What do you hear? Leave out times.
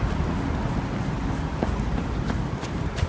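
City street ambience: steady traffic noise with a low hum, and scattered footstep clicks from walking on the pavement.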